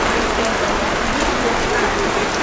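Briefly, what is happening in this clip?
Downpour of heavy rain falling on a street, a steady dense hiss of drops on the wet pavement that grows a little heavier.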